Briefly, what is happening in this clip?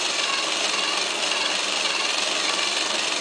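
Small DC steering motor running steadily, turning a lead screw that swings the wheels of a model wheel-steering linkage; an even, unbroken motor whine.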